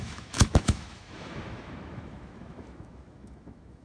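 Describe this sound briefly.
Aerial firework shells bursting overhead in three clusters of sharp bangs.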